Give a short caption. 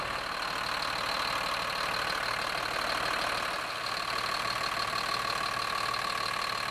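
Diesel engine of a 2006 Freightliner M2 hauler truck idling steadily.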